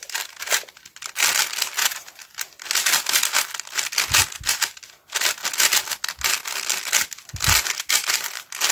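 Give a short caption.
GAN speedcube being turned by hand.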